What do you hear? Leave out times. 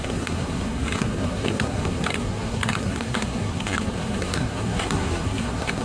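A cat lapping milk from a saucer.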